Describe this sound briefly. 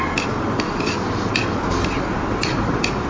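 Close-up eating sounds: a person chewing noodles, with irregular sharp clicks from the mouth and from wooden chopsticks against the plate, over a steady background hiss.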